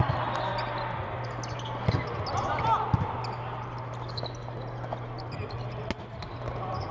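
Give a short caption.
Volleyball game sounds: the ball smacked off players' hands and arms a number of times, with players calling out. A steady low hum runs underneath.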